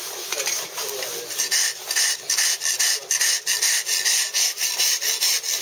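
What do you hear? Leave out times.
Mason's steel drag scraped back and forth over Bath stone in quick repeated rasping strokes, dressing the moulding down to its marked line.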